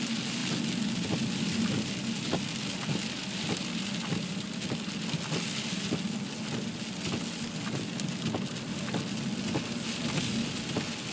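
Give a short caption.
A car driving through deep snow, heard from inside the cabin: a steady low drone from the engine and tyres, with a constant fine crackling of snow under the wheels.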